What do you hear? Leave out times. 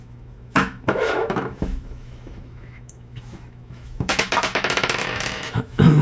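A die thrown onto a wooden desk, clattering and rolling. There are three sharp bursts of clatter.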